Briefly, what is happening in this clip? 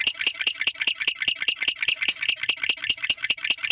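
Young male barn owl chirping.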